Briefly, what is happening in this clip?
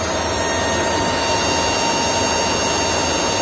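Steady rush of cooling fans in an FM broadcast transmitter room: the transmitter rack's fans and a wall exhaust fan running continuously, with a few faint steady whines. The transmitter has just been powered back up and is running.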